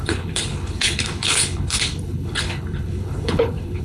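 Cooked king crab leg shell being cracked and snapped apart by hand: a string of sharp cracks and crackles, about one every half second, thinning out near the end.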